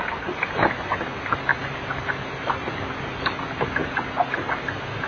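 Small waves lapping and slapping irregularly against a bass boat's hull, with a low steady hum that comes and goes, as from an electric trolling motor.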